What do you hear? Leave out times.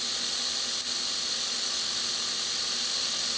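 Steady hiss of compressed air from a Noga Mini Cool nozzle blowing chips off an end mill as it cuts a slot on a Bridgeport milling machine.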